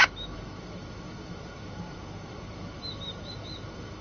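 A brief, high-pitched squeaky call at the very start, then near quiet. Near the end come four faint, quick, high chirps like a small bird.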